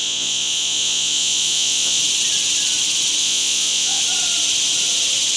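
Steady, high-pitched chorus of insects such as crickets, droning without a break.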